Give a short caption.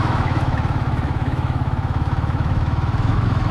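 Yamaha sport motorcycle's engine running steadily while ridden at low speed, heard from the rider's position.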